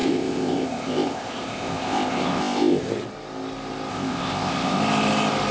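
Kärcher K5 electric pressure washer running, its motor and pump whining steadily under a hiss of water jetting through a rotary surface cleaner on wet decking. The sound starts suddenly, swells and dips in level, and cuts off abruptly at the end.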